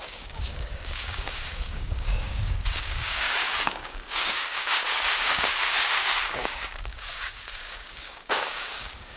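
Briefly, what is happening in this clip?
Dry bean pods and chaff rustling and crackling as they are shaken and tossed in a round woven winnowing sieve. This is hand winnowing of threshed beans, the beans settling while the chaff lifts away. It comes in several long bouts of shaking with short pauses between them.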